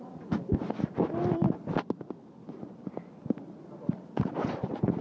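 Handling noise from a hand-held phone rubbing and knocking against clothing: irregular clicks and thumps, with no steady sound underneath.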